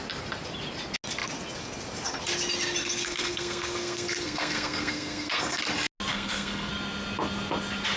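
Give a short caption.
Glass wine glasses clinking and tapping as they are slid by their bases into a wooden wine rack and knocked against the wood, many short sharp clicks, some ringing briefly. A faint steady hum runs underneath.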